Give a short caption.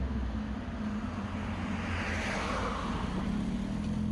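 Classic rally car engines running as the cars drive slowly past at close range: a steady low engine drone.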